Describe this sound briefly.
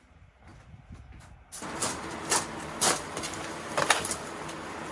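Footsteps on a gravel floor.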